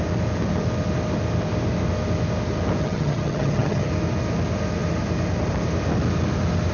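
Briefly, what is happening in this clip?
Motorboat engine running steadily at cruising speed: a constant low drone with a steady whine over it, and water churning in the wake.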